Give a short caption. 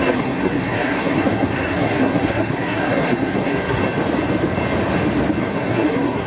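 Ballast hopper cars of a work train rolling past on steel rails: a steady rumble of wheels on track with a faint, thin high ring.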